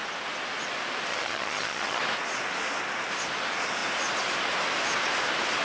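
Steady rain falling, an even hiss that grows slightly louder.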